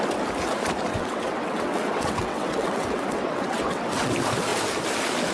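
Shallow stream water rushing steadily over rocks, with a few brief sharper splashes as a bear cub lunges at salmon in the water.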